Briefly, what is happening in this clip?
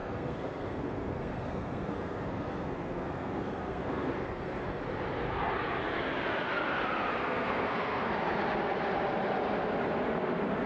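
Jet noise from a formation of BAE Hawk jet trainers flying past.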